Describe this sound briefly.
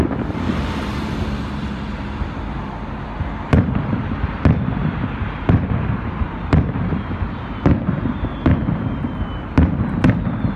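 Aerial firework shells bursting.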